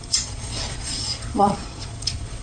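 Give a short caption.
Fingers mixing rice on a plate: a few sharp clicks and light scraping against the dish.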